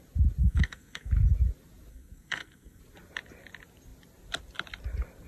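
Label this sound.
wind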